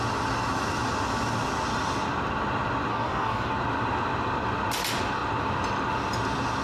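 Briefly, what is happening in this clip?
Steady roar of a glassworks furnace and its blowers.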